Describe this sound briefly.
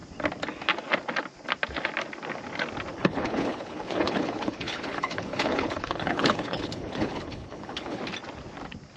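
Wind buffeting the microphone on a sailboat's deck, with the partly hoisted, loose mainsail flapping and clattering in irregular knocks.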